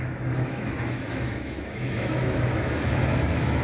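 A steady low hum, a little louder in the second half.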